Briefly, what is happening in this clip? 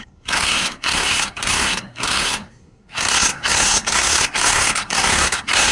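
Cordless impact wrench hammering in short repeated bursts, driving in the bolts that fasten the coilover strut to the steering knuckle.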